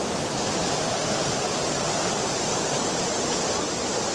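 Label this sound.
river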